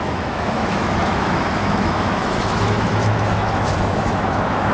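Steady road traffic noise with a low engine hum that grows louder about three seconds in.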